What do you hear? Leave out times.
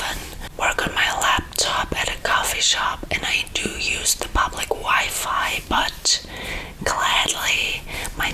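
A woman whispering close to the microphone.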